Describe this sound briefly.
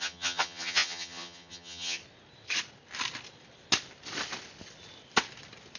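Irregular sharp chops, cracks and snaps of plant stalks and bamboo being cut and broken.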